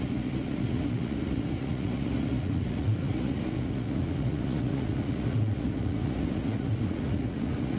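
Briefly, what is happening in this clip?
Steady cabin drone inside a Boeing 737-800 seated over the wing: the low hum of its CFM56-7B turbofan engines mixed with the rush of air past the fuselage during the descent.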